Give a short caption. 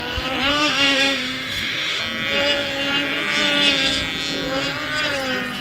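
Small model aircraft engine buzzing in flight.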